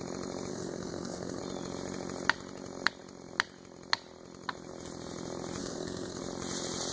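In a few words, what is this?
tree felling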